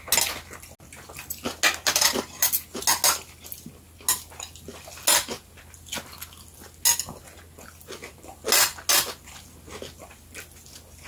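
Eating a square seaweed-wrapped gimbap by hand: scattered short crackles of the dried seaweed being handled and bitten, chewing, and light taps on a plate. The loudest crackles come about five and a half seconds in and as a pair about eight and a half seconds in.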